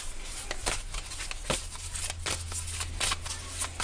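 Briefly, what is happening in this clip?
Oracle cards shuffled by hand.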